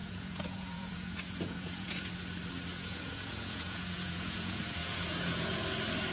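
Steady high-pitched drone of an insect chorus, with a low steady hum underneath and a few faint ticks in the first two seconds.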